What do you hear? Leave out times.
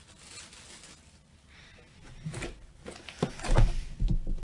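Corrugated cardboard box being opened by hand.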